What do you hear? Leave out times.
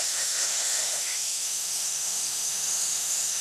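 Water from a garden hose spraying into a bath of chopped flax.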